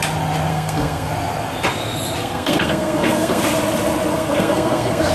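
Steady background din with a low hum early on and a few sharp clicks or clinks. The loudest click comes about two seconds in, and the background changes after it.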